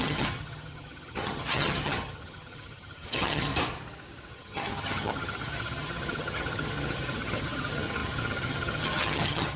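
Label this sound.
power press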